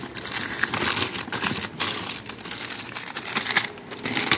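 Newspaper crinkling and rustling as hands rummage through a cardboard box and pull out wrapped items, with scattered light clicks of small hard objects.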